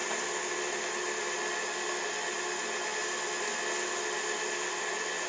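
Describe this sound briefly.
Oster stand mixer running steadily, its electric motor driving the beaters through cookie dough in a glass bowl.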